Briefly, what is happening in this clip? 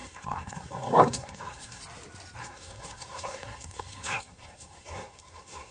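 Cane Corso dogs growling in rough play, in irregular low rumbling bursts.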